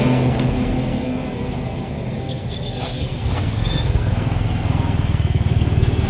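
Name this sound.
tractor engine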